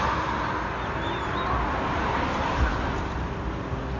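Road traffic noise: a passing vehicle fading away over a steady low rumble, with a few faint high chirps about a second in and a brief low thump a little past halfway.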